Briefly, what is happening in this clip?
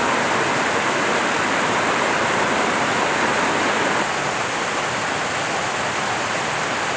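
Rushing water of a rocky mountain stream and small waterfall, a steady wash.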